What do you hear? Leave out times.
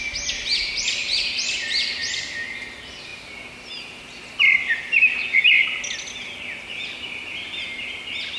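Birds chirping and twittering in repeated bursts of quick, high notes over a faint steady background.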